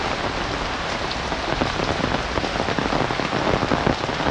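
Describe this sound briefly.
Heavy rain falling steadily: a dense, even hiss of drops.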